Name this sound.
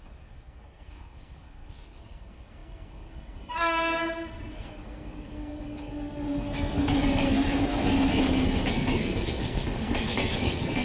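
train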